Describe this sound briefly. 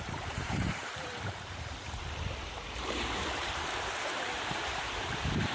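Sea waves washing on a beach.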